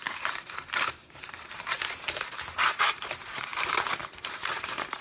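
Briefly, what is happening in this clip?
Padded paper envelope crinkling and rustling in irregular bursts as it is slit open with a utility knife and handled.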